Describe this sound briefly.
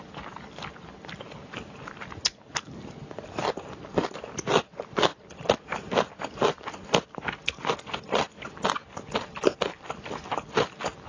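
Close-miked eating of wide Chinese glass noodles and spicy stir-fried pork intestines: slurping and chewing, a dense, irregular run of sharp wet mouth clicks.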